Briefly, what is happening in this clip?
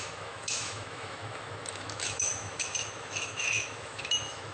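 Nachi steel drill bits being handled, clinking against one another and a hard surface: faint scattered clicks, some with a short high metallic ring.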